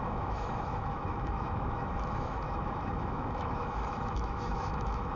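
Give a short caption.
Steady wind and road noise picked up by a bicycle-mounted camera while riding along a paved path, heaviest in the low rumble and without a break.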